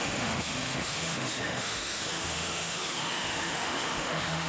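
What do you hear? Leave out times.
Mitsubishi Fuso fuel tanker truck's diesel engine working hard as the truck pushes through deep mud, a steady loud rumble.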